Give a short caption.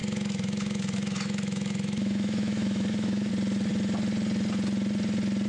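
Polaris Sportsman 570 ATV's single-cylinder engine running at a steady idle.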